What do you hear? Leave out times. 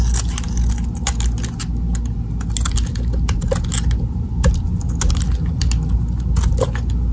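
Utility knife blade shaving thin curls off a bar of white soap: irregular crisp clicks and scrapes as the flakes snap off and drop, over a low steady rumble.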